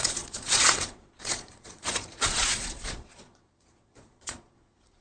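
Foil wrapper of a Panini Donruss basketball hobby pack crinkling and tearing open in a few short rustling bursts over the first three seconds, then only a couple of faint ticks.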